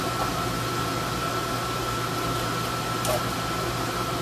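Room air conditioner running with a steady low hum and a thin steady whine, with one light click about three seconds in.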